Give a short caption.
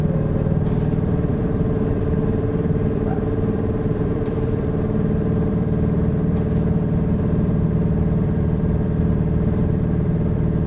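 Inside a Toyohashi Railway 1800 series electric train.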